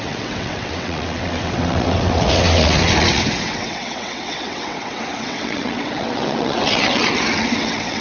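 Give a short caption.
Steady rush of a river in flash flood, swollen and running high over its banks.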